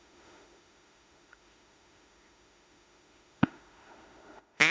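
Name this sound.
duck call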